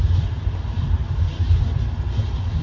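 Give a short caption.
Steady low road rumble and engine drone heard inside a car cabin at highway speed.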